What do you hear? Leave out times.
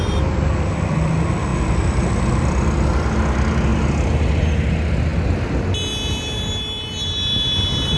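A convoy of farm tractors and trucks driving past with engines running, and horns honking.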